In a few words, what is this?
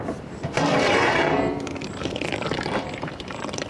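blender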